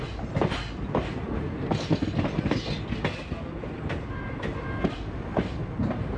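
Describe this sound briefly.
Passenger train running, heard from an open window of its coach: a steady rumble with irregular sharp clicks as the wheels clatter over rail joints.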